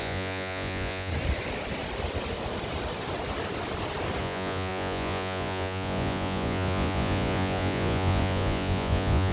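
Steady rushing of the Ézaro waterfall pouring into its pool. In the second half, gusts of wind buffet the microphone.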